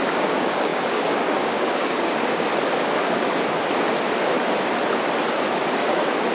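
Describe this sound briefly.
Fast river rapids rushing over rocks: a steady, unbroken whitewater rush.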